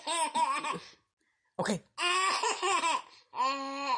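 Nine-month-old baby boy laughing: a run of short repeated laugh pulses, a break about a second in, then a longer laugh and another starting near the end.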